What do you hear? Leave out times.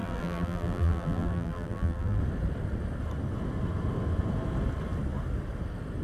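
Motorcycle engine running steadily while riding at low speed, with wind rumbling on the microphone.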